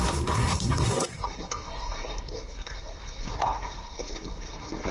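Wooden spatula stirring milk and melted ghee in a pan: faint sloshing and scraping with small clicks. It drops quieter after about a second, with one sharper click a little past the middle.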